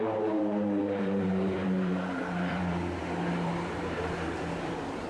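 OV-10 Bronco's twin turboprop engines and propellers droning as the aircraft flies past, the pitch falling steadily as it goes by. It then blurs into a rougher rumble that eases slightly near the end.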